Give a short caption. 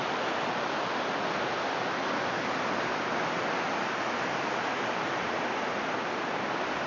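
Steady, even wash of breaking ocean surf, with no single wave crash standing out.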